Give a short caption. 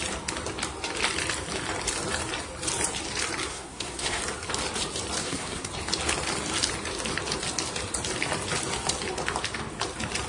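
Thick lather of Dove and Caress soap slivers being squeezed and kneaded between wet hands: faint, continuous wet squishing dotted with fine crackles of foam.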